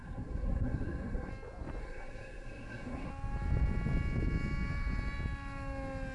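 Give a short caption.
RC F-117 model's 2200 kV brushless electric motor and 6x4 propeller whining in flight, the pitch drifting slowly up and down as the plane flies around. Wind rumbles on the microphone underneath.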